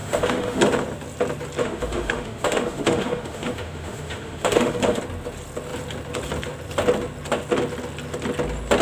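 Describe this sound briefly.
Pav bhaji being mashed and worked on a hot tawa with a metal utensil.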